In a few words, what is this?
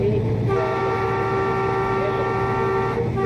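train horn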